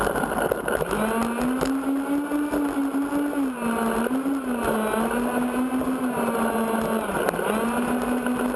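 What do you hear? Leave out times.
Twin 70 mm electric ducted fans of an RC Apprentice model plane running at low power on the ground, their whine dipping in pitch and climbing back again and again as the throttle is eased off and opened up.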